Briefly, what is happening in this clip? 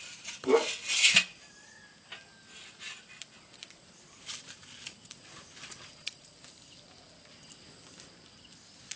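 Open wood fire crackling and popping, with scattered sharp snaps throughout.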